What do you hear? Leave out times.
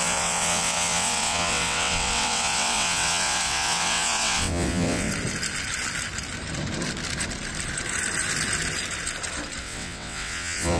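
Plastic toy vehicles pushed by hand along a rough painted concrete ledge: the hard plastic wheels roll and rattle in a steady scraping noise.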